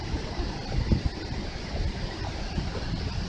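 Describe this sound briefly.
Shiraito Falls' many thin cascades pouring over the cliff.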